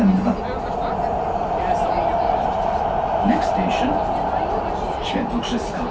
waiting for my train and traveling one stop. (sony d50)
Warszawa, Poland, November 2015